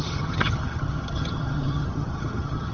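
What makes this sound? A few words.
camera shutter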